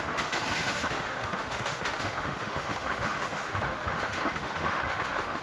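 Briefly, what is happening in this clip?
Suburban EMU local train running along the track: a steady rushing rail noise with scattered clicks of the wheels over rail joints.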